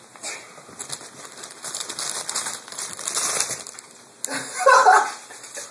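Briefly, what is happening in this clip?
Ferrets rustling and scrabbling through fabric bedding and cardboard, a run of crinkly rustles.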